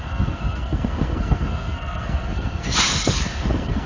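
Norfolk Southern freight locomotives rumbling past at close range, with scattered clicks of wheels over the rails. About three seconds in, a short hiss of air lasts about half a second.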